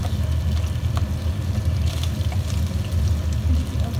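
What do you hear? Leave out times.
Prawns sizzling and crackling in hot oil in a wok as a spatula stirs and turns them, over a steady low hum.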